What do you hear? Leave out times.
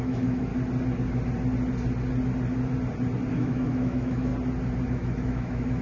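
Steady mechanical hum with a constant low drone over a light hiss, unchanging throughout.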